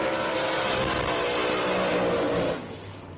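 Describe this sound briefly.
Drag-racing car engines running very loud, revving up in rising sweeps and holding at high revs. The sound breaks off abruptly several times between separate runs.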